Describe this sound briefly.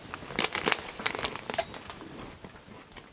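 Crinkling and rustling handling noise.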